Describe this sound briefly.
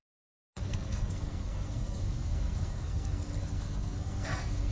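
Steady low rumble and hum of a private jet heard inside the cabin.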